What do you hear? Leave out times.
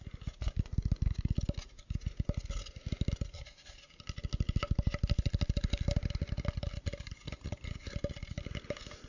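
Fingers scratching rapidly over the textured surface of a carved mask held against a foam-covered microphone, a dense run of strokes with a deep rumble from the contact with the mic.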